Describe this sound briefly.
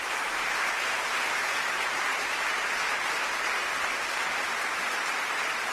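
Audience applauding steadily, a dense clapping that slowly fades a little.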